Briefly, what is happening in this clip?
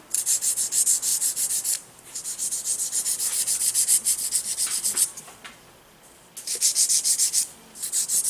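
A hand nail file scraping back and forth across fingernails in runs of quick strokes with short pauses.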